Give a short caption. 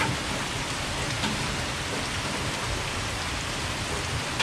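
Steady rain falling in a thunderstorm, an even hiss, with a few louder drop hits close by now and then.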